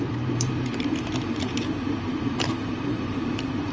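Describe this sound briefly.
Scattered light clicks and knocks of 3D-printed plastic airsoft rifle parts being handled and fitted together as the buffer tube is pushed onto the back of the receiver.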